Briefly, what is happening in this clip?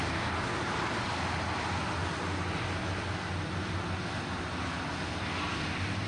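Full-size Ford Broncos' engines revving as the trucks drive through mud and shallow water, their pitch rising and falling several times over a steady rumble.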